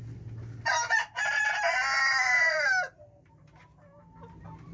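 A rooster crows once about half a second in: a short first note, then a long drawn-out call that rises and falls in pitch and cuts off sharply. Hens cluck softly after it, over a low steady hum.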